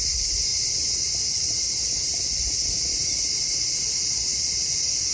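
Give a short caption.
Steady high-pitched chorus of insects, unbroken throughout.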